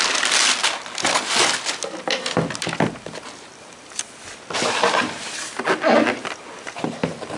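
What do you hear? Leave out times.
Paper packing from a shoe box crinkling and rustling in several irregular bursts as it is pulled aside and handled, with a few light knocks from the box and shoes in between.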